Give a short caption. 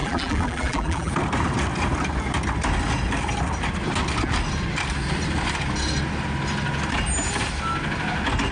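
Garbage truck's diesel engine revving hard and loud, driving the packer hydraulics, with short sharp hisses and clanks over it.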